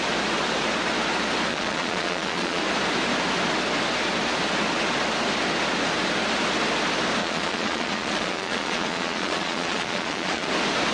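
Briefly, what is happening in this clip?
Steady rainfall: an even, unbroken hiss of rain with no thunder and no single drop hits standing out.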